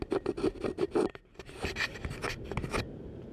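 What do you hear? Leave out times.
A quick run of scraping, rubbing and clicking handling noises right against the microphone, as the rider's jacket and hands work at the gear next to the camera.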